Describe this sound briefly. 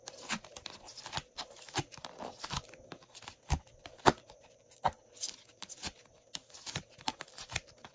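Fingernails scraping and peeling crumbly pink clay off a clear ridged plastic container. It makes a dense, irregular run of crackling, crunching and tearing clicks.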